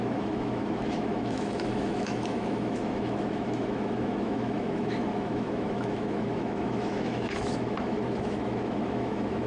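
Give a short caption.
A steady hum of several even tones, with a few light clicks and knocks of small parts being handled on a tabletop.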